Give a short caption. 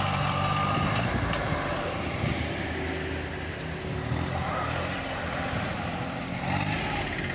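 Compact diesel tractor engine running steadily while it drives a PTO rotary tiller through the soil.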